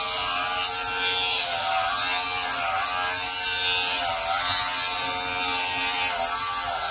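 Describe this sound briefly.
Corded electric hair clipper buzzing steadily as it shaves a man's head.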